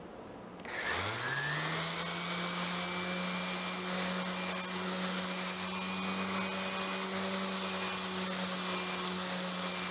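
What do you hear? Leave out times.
Random orbital sander starting up with a rising whine that settles into a steady run while sanding the corners of a wooden hammer handle.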